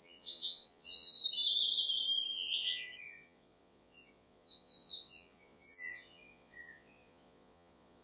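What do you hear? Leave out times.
Small birds chirping and singing: many quick, high chirps and short trills in overlapping runs, with a couple of brief pauses.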